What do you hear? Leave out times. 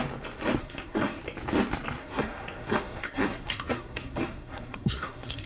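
Close-miked crunching and chewing of Oreo O's chocolate cereal, a fast run of crisp crunches.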